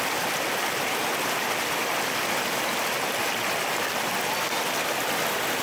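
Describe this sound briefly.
Steady rush of water running over rocks in a shallow, rocky stream.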